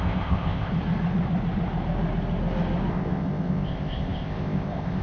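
Engine running steadily: a loud low hum with a fast, even pulse.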